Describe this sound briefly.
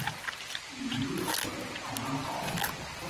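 Giant panda chewing soft food with its mouth open.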